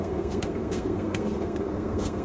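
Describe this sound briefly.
Small metal-melting foundry's burner lighting.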